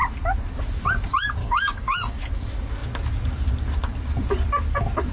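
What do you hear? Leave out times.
Nursing puppies giving many short, high-pitched squeals and whimpers as they jostle for teats.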